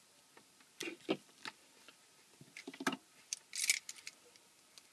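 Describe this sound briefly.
Wire cutters snipping and scraping at an IEC kettle lead's cable as its sheath and insulation are stripped, with handling clicks and rustles close to the phone's microphone. The sounds come as irregular sharp clicks and short scrapes.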